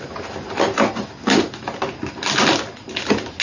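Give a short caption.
Small packaging being torn open and crinkled by hand, a run of irregular crackles and rustles as a little advent-calendar toy is unwrapped.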